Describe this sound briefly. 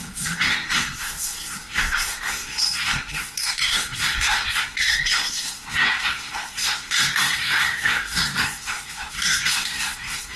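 A Parson Russell terrier frantically chasing disco-light spots on a tiled floor: a dense, rapid, irregular clatter of claws clicking and skittering on the tiles.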